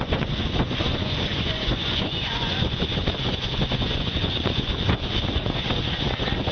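Wind buffeting the microphone on a sailboat under way, over the rush of water along the hull and wake: a steady, noisy rumble.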